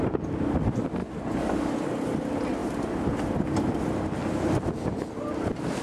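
Fishing boat's engine running at a steady hum, with wind buffeting the microphone and sea water washing past.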